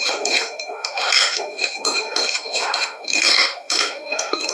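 A metal spoon stirring a thick egg-yolk, sugar and cassava-flour mixture in a glass bowl, scraping and clinking irregularly against the glass, with a few sharper knocks.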